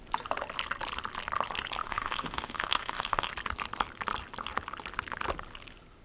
Pouring a cup of coffee
pour, Kaffe, drinks, liquid, water, cup, fill, coffee, tea, beverage, drink, Hot, glass, pouring, kitchen